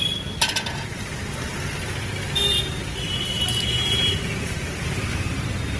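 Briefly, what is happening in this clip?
Steady low rumble of street traffic.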